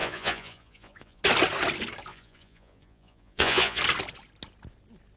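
Water poured from a vessel in three separate splashes about two seconds apart, each starting suddenly and dying away, as in a bucket bath.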